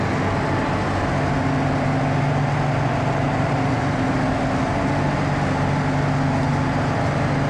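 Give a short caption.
Refrigeration plant of a flake ice machine running: semi-hermetic compressors and condenser fans making a loud, steady mechanical hum with several held tones.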